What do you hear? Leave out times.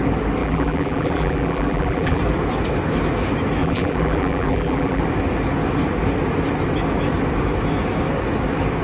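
Steady roar of an Airbus A320 in flight as heard inside the cabin: engine and airflow noise, even and unbroken throughout.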